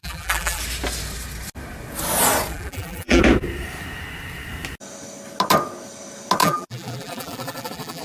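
A hollow leather hole punch struck through a paper pattern into leather: a loud double knock about three seconds in, then two sharper single strikes a second apart, amid quieter handling and scraping sounds.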